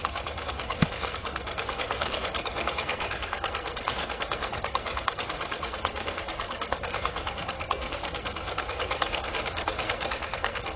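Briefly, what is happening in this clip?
Small motor-driven miniature grinder running steadily with a fast, even chatter as it grinds dried red chili into flakes.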